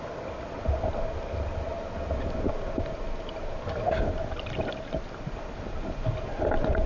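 Underwater sound of a speargun shot: a low rumble of water, then a sharp click of the speargun firing about three and a half seconds in, followed near the end by a rapid clatter of clicks from the shaft and line as the speared fish pulls.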